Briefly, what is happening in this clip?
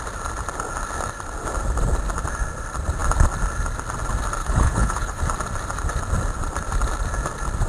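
Wheels of a husky team's rig rolling over a gravel forest track: a steady low rumble with irregular jolts and bumps, and wind on the microphone.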